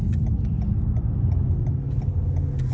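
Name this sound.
car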